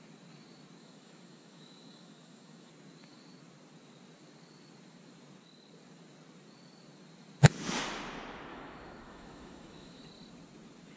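A single very loud rifle shot about seven and a half seconds in, its report rolling away through the woods and fading over about two seconds.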